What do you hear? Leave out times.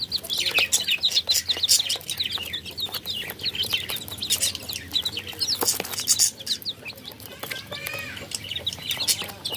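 A brood of baby chicks peeping almost without pause: many short, high chirps that each slide downward, with a few lower calls mixed in. Scattered sharp clicks and a low steady hum sit underneath.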